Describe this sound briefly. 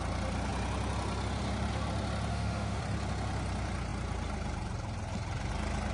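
Sonalika DI 47 RX tractor's diesel engine running steadily under load, driving a rotavator that tills the soil.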